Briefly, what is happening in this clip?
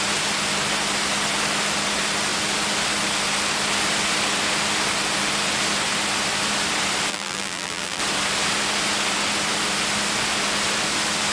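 Light aircraft in flight: a steady engine hum under an even rush of air noise, unchanging throughout.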